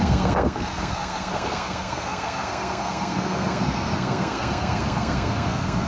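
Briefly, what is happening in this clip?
2012 Peterbilt 320 garbage truck's diesel engine running as the truck pulls away.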